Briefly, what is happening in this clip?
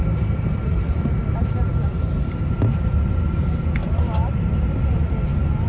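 Airliner cabin noise while taxiing: the steady low rumble of the jet engines and rolling airframe, with a thin constant whine over it.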